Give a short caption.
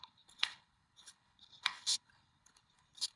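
Kraft origami paper being folded and creased by hand.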